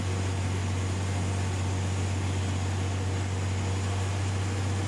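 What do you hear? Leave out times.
Aircraft tow tractor's engine pulling a Boeing 777-300ER by its nose-gear towbar, running under load with rolling noise from the taxiway.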